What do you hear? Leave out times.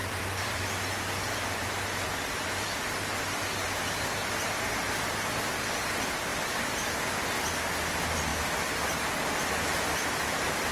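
Steady rain falling on leaves, an even hiss with no breaks.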